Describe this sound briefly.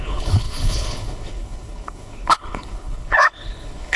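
Turkey calling.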